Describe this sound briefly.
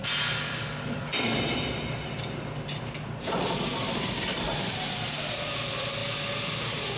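Hand tools clanking against the steel wing jig: a couple of sharp metal strikes with ringing and some small clicks.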